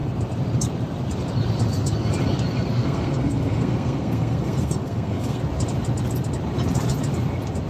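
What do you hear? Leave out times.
Steady low drone of a lorry's engine and tyre noise heard inside the cab while cruising at motorway speed, with frequent small clicks scattered through it.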